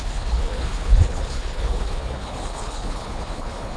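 Outdoor park ambience: a steady low rumble of wind on the microphone, with one low bump about a second in and a few faint bird chirps near the middle.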